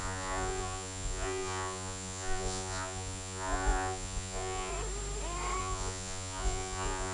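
Newborn puppy crying: short, squeaky, meow-like cries repeated about once a second, some bending up and down in pitch.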